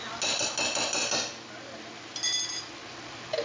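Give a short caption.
Kitchen work: utensils clinking and knocking against dishes and pans in an irregular run of sharp strikes.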